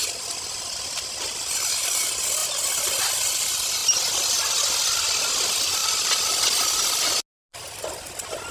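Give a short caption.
Stick-welding arc burning a rod along a drilling machine's steel chain roller under repair: a steady crackling sizzle with fine spitting clicks.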